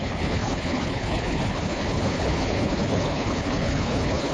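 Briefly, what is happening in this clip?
A river rushing over rocks in small rapids: a steady, unbroken rush of water.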